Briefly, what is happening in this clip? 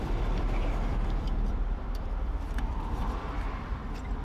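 Metal hand tools clinking and tapping against a VW Golf Mk4's rear brake caliper while the worn brake pads are worked loose.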